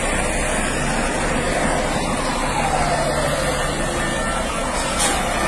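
Iveco Magirus fire engines driving past, a steady mix of heavy engine and road noise. A faint falling tone sounds twice, about two and a half and four and a half seconds in.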